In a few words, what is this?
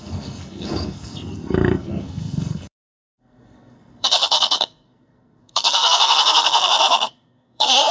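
horse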